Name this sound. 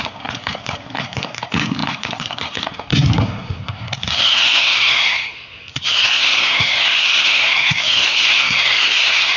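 fireworks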